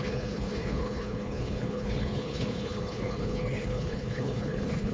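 Steady, low background noise with a faint constant hum under it.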